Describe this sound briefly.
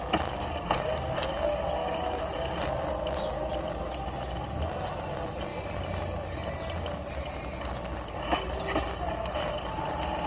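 Steady rumble of wind and tyres on pavement, heard through a bicycle-mounted camera while riding, with a few sharp knocks from bumps.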